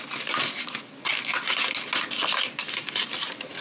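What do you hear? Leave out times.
A sheet of thin origami paper rustling and crinkling in the hands as it is creased and folded: an irregular run of soft crackles and rustles.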